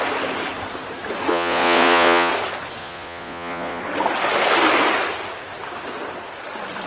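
Small waves washing up on a sandy beach: the surf swells twice, about one and a half and four and a half seconds in, and fades out near the end.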